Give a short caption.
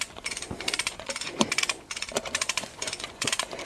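Barbed wire being handled as its loose tail is wrapped back around the strand: a string of light, irregular clicks and ticks of wire on wire.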